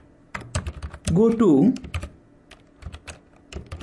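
Typing on a computer keyboard: a run of separate key clicks, broken by a short spoken phrase near the middle.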